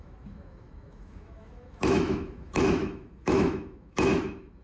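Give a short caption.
Hand hammer forging a red-hot steel knife blade on an anvil.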